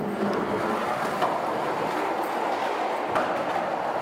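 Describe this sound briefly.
Skateboard wheels rolling over a concrete parking-garage floor.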